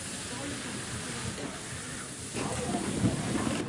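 Steady high hiss and sizzle of food frying hard in a large steaming paella pan on a gas ring, easing off just before the end.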